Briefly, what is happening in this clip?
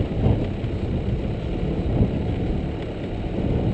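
Nissan Navara D22 4WD driving slowly along a dirt track.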